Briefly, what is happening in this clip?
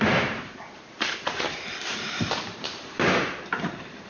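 Plastic door-trim panel of a Nissan Frontier crew cab being pried off the door by hand: several sharp pops and knocks as its plastic retaining clips snap free.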